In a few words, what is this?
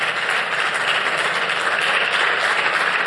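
applause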